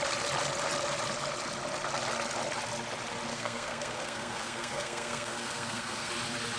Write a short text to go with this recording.
vír u stavidla odkaliště v bývalých Počeradech, dnes ČEZ elektrárna.nahráno na Zoom H2N u odvětrávací roury.